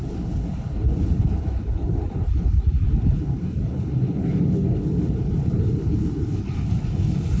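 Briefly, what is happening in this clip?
A steady low rumble of outdoor background noise, with a few faint knocks.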